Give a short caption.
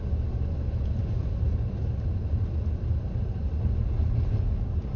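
Steady low rumble of a moving road vehicle, engine and road noise.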